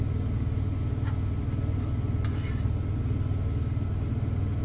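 Steady low rumble of an idling engine running throughout, with a couple of faint clicks of a serving utensil against the plate.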